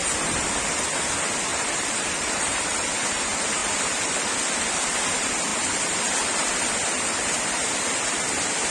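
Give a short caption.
Heavy rain pouring down steadily, an even hiss of downpour.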